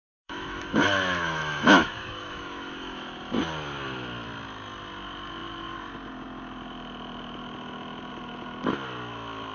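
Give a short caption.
Yamaha YZ250 two-stroke dirt bike engine idling and being revved in repeated sharp throttle blips, each one falling back to idle.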